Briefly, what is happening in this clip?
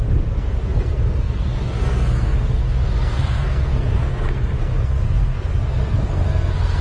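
Motorcycle riding along a street, with the engine running and wind rushing over the microphone.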